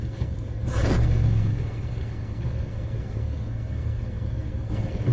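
Car engine running with a steady low rumble, and a short loud burst of noise about a second in.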